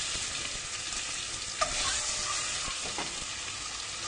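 Hard-boiled eggs frying in hot mustard oil in a steel kadai, with a steady sizzling hiss and an occasional faint tick of spattering oil.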